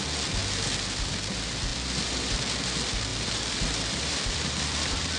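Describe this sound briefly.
Heavy rain beating on a moving car, heard from inside as a steady, loud hiss.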